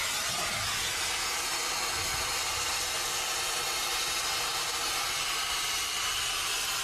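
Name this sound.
brazing torch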